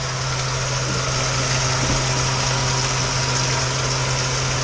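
Ham and sliced potatoes frying in two pans on a camper's propane stove, a steady sizzle over a constant low hum.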